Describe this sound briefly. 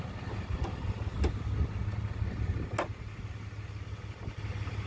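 Large farm truck engine idling steadily.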